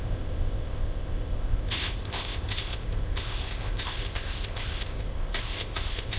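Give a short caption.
Aerosol spray paint can hissing in a string of short bursts as paint is sprayed onto an exhaust pipe clamp.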